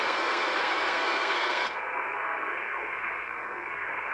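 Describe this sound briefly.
Shortwave static and hiss from an Icom IC-R8500 receiver as its dial is tuned through the 3–4 MHz band.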